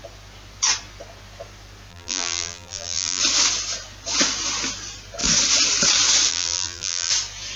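A sharp click about half a second in, then plastic sheeting rustling in several bursts as hands move over a box draped in a plastic bag.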